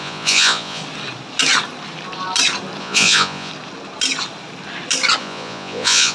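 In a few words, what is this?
spatula stirring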